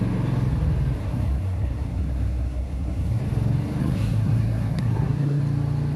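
A steady low hum with a few even tones, shifting slightly about three and a half seconds in.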